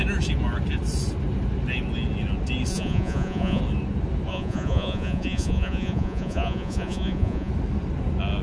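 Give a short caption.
A man talking over the steady low drone of a semi-truck's engine and road noise inside the moving cab.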